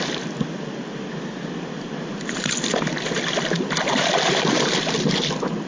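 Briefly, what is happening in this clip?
A hooked smallmouth bass thrashing and splashing at the water's surface as it is landed by hand. The splashing comes in bursts.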